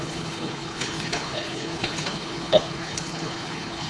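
Steady store hum with a few faint clicks and clinks as items are handled and put into plastic bags at a self-checkout bagging area.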